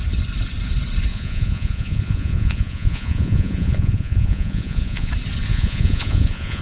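Wind buffeting the microphone, an uneven low rumble, with a few sharp clicks.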